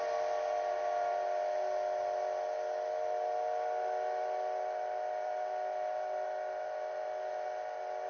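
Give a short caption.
Steam locomotive whistle (the SL Ginga's JNR Class C58 239) sounding one long blast of several tones at once.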